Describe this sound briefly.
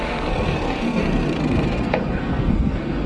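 Wind buffeting the microphone of a camera on a moving bicycle, over a steady rumble of road noise.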